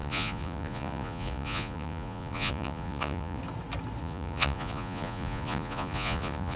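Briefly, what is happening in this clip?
Hand ratchet clicking in quick repeated back-and-forth strokes, loosening a 10 mm bolt that holds the radiator.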